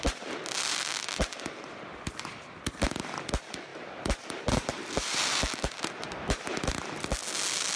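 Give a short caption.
Aerial fireworks bursting: a string of sharp bangs, irregularly spaced.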